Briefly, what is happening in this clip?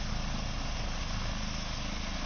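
Eurocopter EC135 twin-turbine helicopter running on the ground with its main rotor turning, before lift-off. A steady turbine whine and rotor beat.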